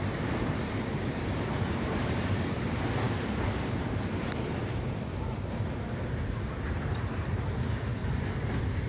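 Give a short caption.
Train running over a steel truss bridge, heard through an open carriage window: a loud, steady rumble of wheels on the rails and bridge with wind on the microphone.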